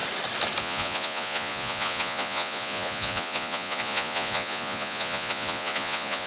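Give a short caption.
HO scale model freight train of Taki 43000 tank cars and Koki 104 container wagons rolling past on Kato Unitrack: a steady rattle of small metal wheels on the rails, with a dense, fast patter of clicks.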